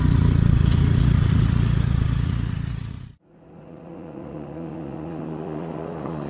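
Motorcycle engine running with a loud, low rumble that cuts off abruptly about three seconds in. A quieter, steady engine hum follows.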